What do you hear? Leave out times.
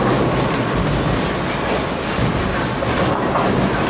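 Bowling alley din from many lanes.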